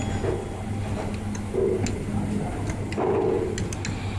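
Scattered light clicks at an uneven pace, with a duller knock about three seconds in, over a steady low hum.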